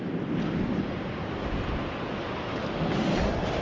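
Steady wind buffeting the microphone with ocean surf behind it, a continuous low rumble and hiss.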